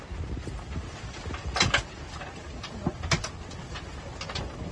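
Storm wind buffeting the microphone in a steady low rumble, with several sharp knocks and rattles from loose gear on deck, the loudest pair about two seconds in.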